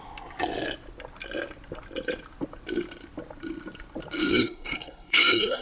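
A man gulping down a glass of fizzy strawberry Fanta, a string of soft separate swallows, followed near the end by a loud breathy gasp after drinking.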